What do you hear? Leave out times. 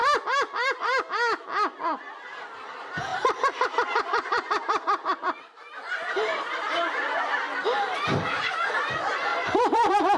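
A group of people laughing loudly together in a laughter-yoga exercise.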